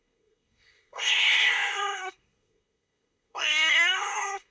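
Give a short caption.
Domestic cats meowing.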